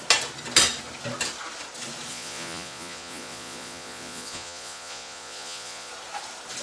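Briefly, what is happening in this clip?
Peas frying in olive oil in a pan, a steady sizzle, with clinks and clatter of dishes and utensils.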